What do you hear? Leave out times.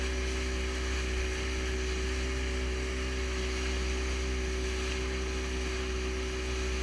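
Outboard motor of an open fibreglass fishing skiff running steadily at speed, with a constant engine hum. Water rushes and sprays off the hull, and wind buffets the boat-mounted microphone.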